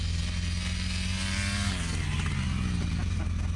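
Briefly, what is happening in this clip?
Dirt bike engine heard from a distance, its pitch rising and falling as the throttle is worked, with two clear rev-ups and drops.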